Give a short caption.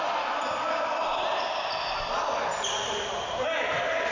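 Basketball bouncing on a gym floor, with players and spectators shouting and chattering throughout, echoing in the large hall.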